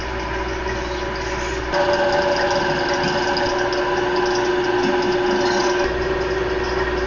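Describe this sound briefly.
Clay pug mill extruder running: a steady motor hum with a few constant tones, its low end shifting slightly a couple of times.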